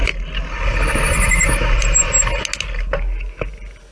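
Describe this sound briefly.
Wind buffeting a bicycle-mounted camera's microphone, with road noise, while riding.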